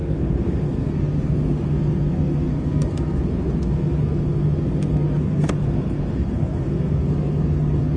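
Cabin noise in an Airbus A321-211 with its CFM56-5B engines idling: a steady low hum. A few faint ticks come about three seconds in, and one sharp click a little past the middle.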